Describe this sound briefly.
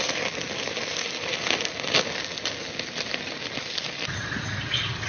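Wood fire crackling, with many sharp pops and snaps.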